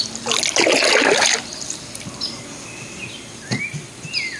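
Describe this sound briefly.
Canoe paddle strokes.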